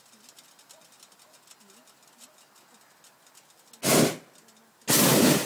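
Hot-air balloon's propane burner firing in two short blasts about a second apart, the second longer and louder.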